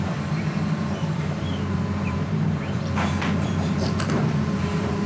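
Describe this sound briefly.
Hitachi Zaxis 200 crawler excavator's diesel engine running steadily as the machine swings and moves its boom.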